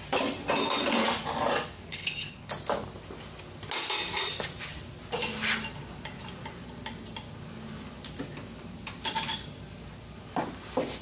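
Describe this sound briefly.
Wrenches and stainless-steel pump parts clinking and clattering in scattered bursts, as the tools are handled, fitted and set down.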